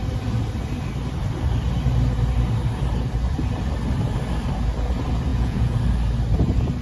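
Class 220 Voyager diesel-electric trains, two units coupled, passing at low speed. Their underfloor Cummins diesel engines give a steady low rumble that starts to fade near the end as the last carriage draws away.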